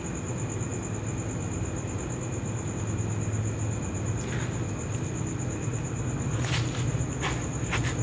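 Crickets trilling steadily in one unbroken high-pitched trill. A few short clicks and taps sound between about four and a half and seven and a half seconds in.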